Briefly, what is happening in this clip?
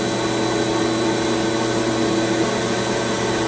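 Abrasive blast cabinet running with a steady hiss and hum.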